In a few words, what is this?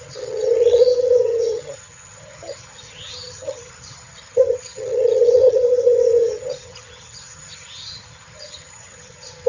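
dove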